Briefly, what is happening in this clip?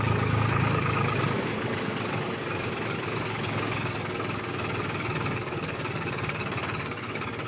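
Farmtrac tractor's diesel engine running as the tractor drives.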